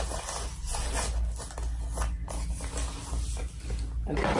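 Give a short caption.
Packaging being handled and unwrapped: soft, irregular rustling of the camera's white wrapping.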